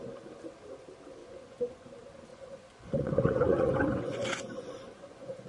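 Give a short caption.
Scuba diver breathing through a regulator under water.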